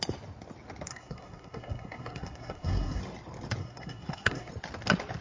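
A horse trotting on sand: irregular soft hoofbeats and clicks, with one heavier low thud about three seconds in.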